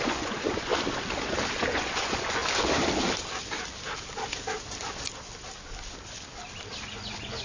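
German Shepherd panting while dogs push through grass and brush: dense rustling of vegetation, loudest about three seconds in, with a sharp snap about five seconds in and quieter rustling of footfalls afterwards.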